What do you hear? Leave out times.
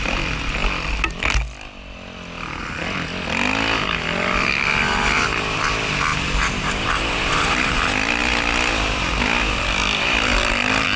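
Dirt bike engine revving up and down as the bike climbs and carves across sand dunes, with a steady rumble of wind on the microphone.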